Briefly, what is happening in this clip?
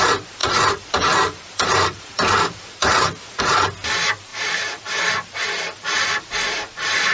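Hand-finishing of machined metal parts. A burst of loud scraping comes first.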